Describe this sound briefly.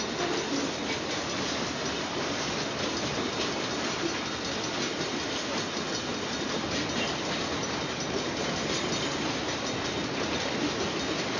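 Diesel freight locomotive's air horn blowing at a road crossing.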